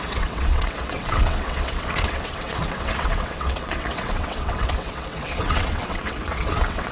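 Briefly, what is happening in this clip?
Chicken curry in coconut milk simmering in a frying pan, a steady bubbling with many small pops, while a wooden spatula stirs it and scrapes the pan.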